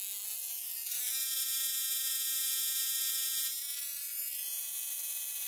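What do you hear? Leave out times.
Small solid-state Tesla coil (oneTesla Tiny Tesla) sparking with a steady buzzing tone at the interrupter's fixed frequency.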